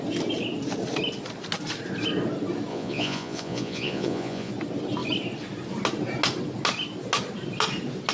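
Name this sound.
hand tool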